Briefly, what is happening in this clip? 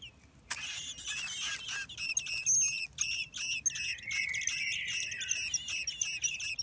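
13-day-old Eurasian blackbird nestlings begging, a dense chorus of high, rapid chirps.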